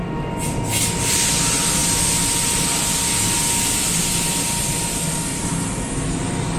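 Compressed air released from a stationary Belgian electric multiple-unit train just after its doors close: a sharp burst about half a second in, then a long hiss that fades slowly, over the steady low hum of the standing train.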